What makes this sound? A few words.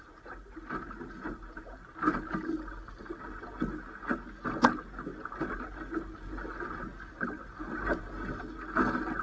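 waves on hull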